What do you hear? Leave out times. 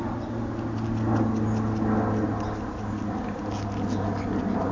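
A motor drones steadily and low throughout, with faint soft scuffles and little noises from two young puppies wrestling on a quilt.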